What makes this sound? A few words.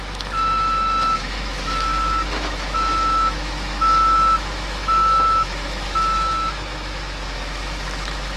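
backup alarm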